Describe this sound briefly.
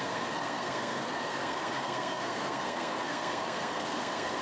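Heavy rain falling steadily: an even, continuous hiss.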